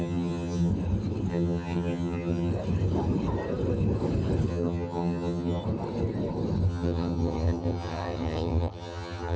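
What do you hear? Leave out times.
Bangladesh Railway passenger train running, heard from on board: a steady rattle and rumble of the carriage on the rails.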